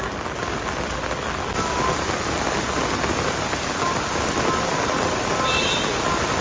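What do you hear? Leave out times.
Heavy rain pouring down onto a flooded road, a steady hiss of rain striking the water-covered surface.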